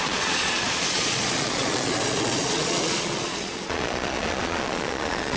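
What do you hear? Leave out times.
Jet airliners passing low overhead on the landing approach, their engines making a steady, loud rush of noise with a faint falling whine.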